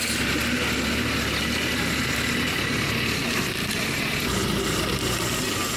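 Steady background noise: a low rumble with a hiss over it, and a few faint ticks.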